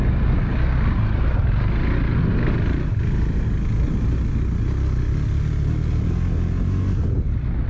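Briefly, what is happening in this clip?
KTM 390 Duke's single-cylinder engine running steadily as the bike rides slowly over a rough dirt track, with wind and tyre noise on a helmet-mounted camera's microphone.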